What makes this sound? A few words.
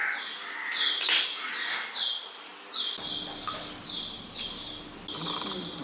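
bird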